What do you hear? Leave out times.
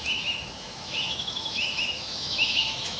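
Several songbirds singing at once, a busy chorus of chirps and rapid trills throughout.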